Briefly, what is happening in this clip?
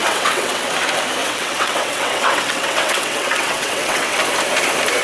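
Hailstorm: a dense, steady hiss of hail and rain on paving, café furniture and a canvas umbrella, scattered with many sharp ticks of single hailstones striking.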